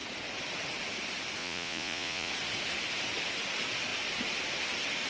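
Floodwater rushing down a street in a fast torrent, a steady, unbroken rush of water.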